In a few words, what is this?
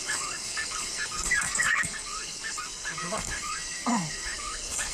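forest quail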